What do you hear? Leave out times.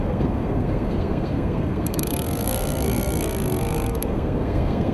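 Steady rushing of wind and sea water on the microphone.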